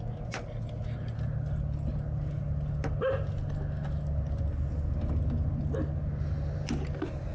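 Diagonal cutters snipping through a corroded battery cable a small bite at a time: several sharp clicks. A dog barks a few times in the background, loudest about three seconds in, over a steady low hum.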